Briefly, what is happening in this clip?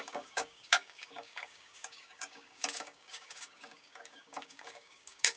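Metal parts of a Hi-Lift jack's mechanism being handled and fitted with hand tools: irregular light metallic clicks and taps, over a faint steady hum.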